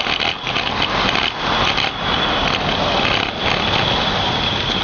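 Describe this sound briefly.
Vibration noise from a handlebar-mounted camera on a dog scooter rolling along the pavement: a steady rattling rumble with a high-pitched tone held over it and frequent small clicks.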